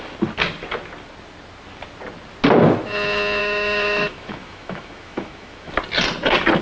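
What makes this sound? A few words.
door buzzer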